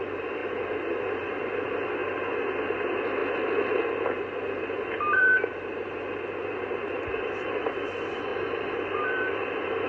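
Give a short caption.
sBitx transceiver receiving the 11 m band in upper sideband: steady band-noise hiss from its speaker, cut off sharply near 3 kHz by the receive filter.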